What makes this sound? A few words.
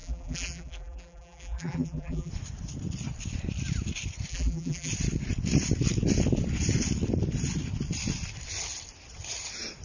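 footsteps in leaves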